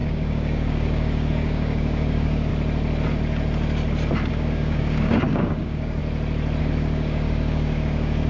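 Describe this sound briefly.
Kubota BX24 compact tractor's diesel engine idling steadily, with several sharp wooden knocks and clatters as sawmill slabs are pulled off a trailer.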